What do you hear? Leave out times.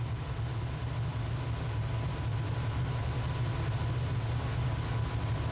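Twin-turbocharged Ford Cleveland V8 of a De Tomaso Pantera idling steadily, with no revving.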